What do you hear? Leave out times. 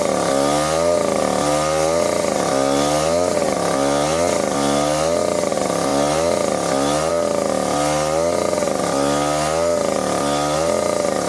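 Petrol-engined abrasive rail saw cutting through a steel rail, the two-stroke engine running hard under load.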